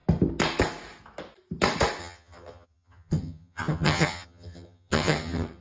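Pneumatic finish nailer firing nails into crown molding: four quick bursts, each a sharp "juh-kunk" of the shot with a hiss of exhaust air, about one and a half seconds apart.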